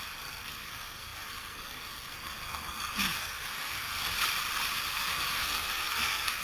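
Rushing whitewater of a river rapid, a steady hiss that grows louder about halfway through as the boat runs into the white water.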